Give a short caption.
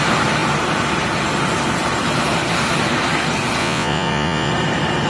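Fire apparatus engine running steadily, with a steady low drone.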